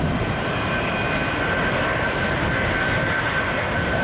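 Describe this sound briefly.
Airbus A340-600's four Rolls-Royce Trent 500 turbofans running at power on the takeoff roll.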